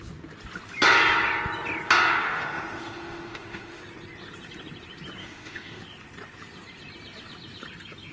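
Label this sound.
metal gate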